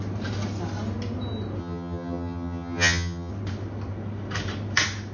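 A large kitchen knife chopping down onto a cutting board: four sharp, unevenly spaced chops in the second half, over a low steady hum.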